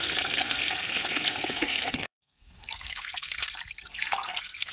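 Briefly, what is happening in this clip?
Raw chicken pieces being washed by hand in a basin of water. A steady rush of water comes first.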